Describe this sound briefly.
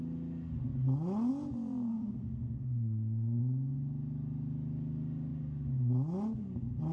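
Holden VS Commodore's 3.8-litre Ecotec V6 breathing through a Redback 2.5-inch single-muffler catback exhaust, heard at the tailpipe.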